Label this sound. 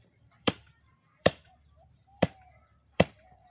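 cleaver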